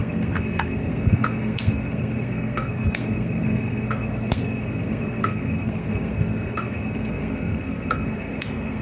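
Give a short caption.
Gallagher S200 solar fence charger firing its high-voltage pulses across a screwdriver bridging its output terminals.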